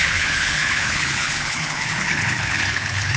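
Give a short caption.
LEGO 12V train pushed by a 12-volt motor carriage, running steadily along the track: an even whir from the small electric motor and the wheels on the rails.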